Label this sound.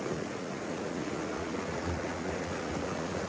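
stream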